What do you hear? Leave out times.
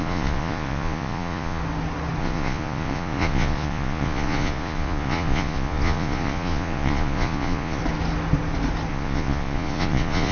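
Sharpie pen writing cursive on lined notebook paper: faint scratching of the tip in short, irregular strokes with brief pauses between words, over a low steady hum.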